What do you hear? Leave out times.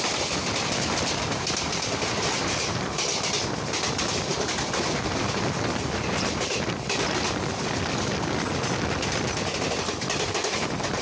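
A passenger train passing on the next track: a steady, loud rush of wheels on rail and rattling coaches with rhythmic clacks over the rail joints, heard from the doorway of a moving train.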